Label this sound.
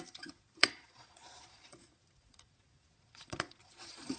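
brake clip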